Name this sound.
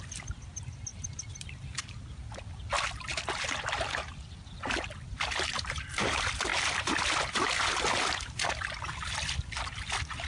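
water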